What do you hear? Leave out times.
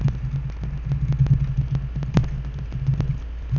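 Typing on a computer keyboard: irregular key clicks with dull low thuds, over a steady low hum.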